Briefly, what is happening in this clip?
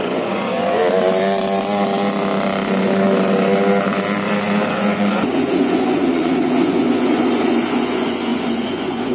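Heavy diesel truck engines labouring hard up a steep wet grade.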